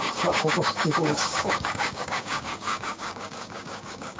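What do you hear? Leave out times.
Japanese baren rubbing rapidly back and forth over paper laid on an inked end-grain wood-engraving block, hand-printing the impression.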